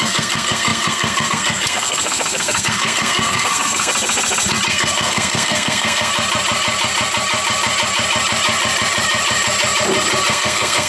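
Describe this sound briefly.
Restored belt-driven air compressor running steadily at its set speed, its 4 HP three-phase motor held at 25 Hz (750 rpm) by an inverter, pumping with an even, rapid beat.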